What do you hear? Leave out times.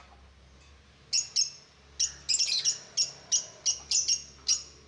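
Lovebirds chirping in shrill, short calls. One call comes early.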